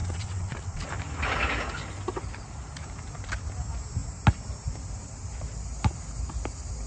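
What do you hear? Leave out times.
Basketball dribbled on a hard outdoor court.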